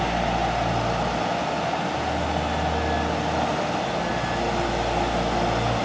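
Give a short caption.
Fendt 818 Vario tractor's six-cylinder diesel running steadily under load while pulling a seed drill through the field.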